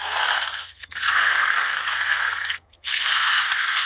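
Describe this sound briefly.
Hand concrete edger scraping back and forth along the edge of a freshly poured slab, rounding the edge off.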